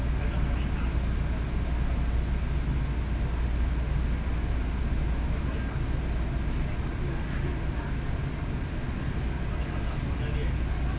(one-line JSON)
{"title": "Beitou Station, Taipei - in the Station", "date": "2014-02-06 12:20:00", "description": "Walking in the Station, Binaural recordings, Zoom H4n + Soundman OKM II", "latitude": "25.13", "longitude": "121.50", "timezone": "Asia/Taipei"}